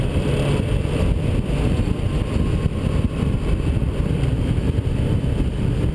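Onboard sound of a Yamaha FJR1300 inline-four motorcycle cruising at road speed: a steady, heavy wind rumble on the camera microphone over the engine's drone.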